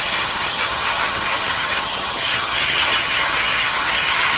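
Sandblaster nozzle blasting abrasive grit onto a rusty steel 1941 Chevrolet dashboard to strip the rust: a steady, loud hiss of compressed air and sand.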